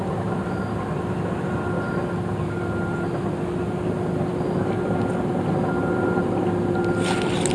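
A distant motor running with a steady hum that slowly grows louder, with faint short high beeps repeating under a second apart.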